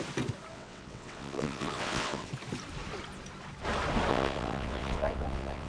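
Beach ambience: people's voices chattering in the background over small waves washing at the water's edge. About four seconds in, wind starts buffeting the microphone and a low rumble takes over.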